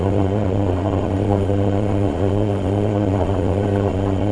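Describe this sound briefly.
Hotpoint Ultima WM72/76 washing machine's drum motor turning the drum on a boil wash.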